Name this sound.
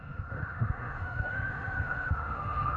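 wind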